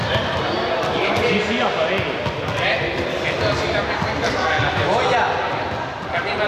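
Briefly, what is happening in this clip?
Indistinct chatter of several voices echoing in a large sports hall, with repeated thuds of balls bouncing on the hard floor.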